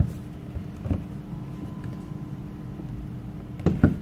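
A few scattered plastic clicks and knocks from handling a folding selfie lamp while trying to push it open, over a steady low hum. The lamp stays stuck shut.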